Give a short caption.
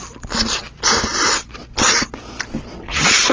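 Close-miked chewing of a mouthful of dry-cured ham and melon: many sharp wet clicks from the mouth, with a few louder crunching bursts.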